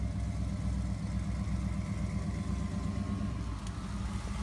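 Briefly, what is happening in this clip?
Swamp buggy engine running steadily, heard close up beside the chassis.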